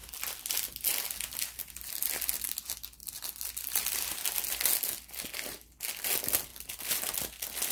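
Plastic packaging of diamond painting drills crinkling on and off as it is handled and opened, with short pauses.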